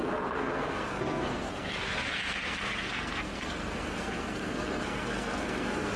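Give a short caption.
Heavy diesel engine running with a steady low hum.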